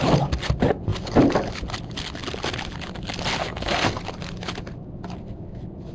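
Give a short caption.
Trading-card packaging being opened and handled.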